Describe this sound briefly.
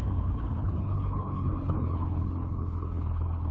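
Snowmobile engine running under way.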